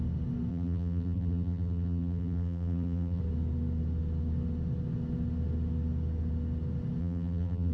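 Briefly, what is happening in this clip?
Cabin drone of a Bombardier Dash 8-Q200's Pratt & Whitney Canada PW123 turboprops and propellers on approach with the landing gear down: a steady low hum whose lowest notes slowly swell and fade.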